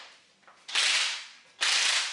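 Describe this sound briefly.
Hand ratchet being worked on the bolts at the front of an engine.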